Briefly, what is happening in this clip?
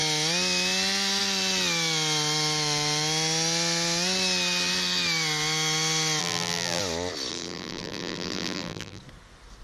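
Stihl MS 250 two-stroke chainsaw cutting through a coconut palm trunk.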